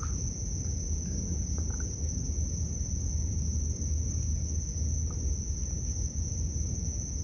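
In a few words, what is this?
owl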